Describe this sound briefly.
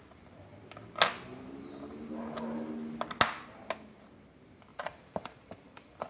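LEGO plates clicking and tapping against each other and the hard tabletop as they are handled and pressed together.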